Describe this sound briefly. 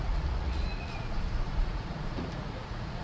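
Jeepney riding in city traffic.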